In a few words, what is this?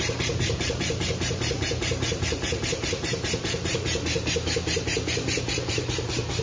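engine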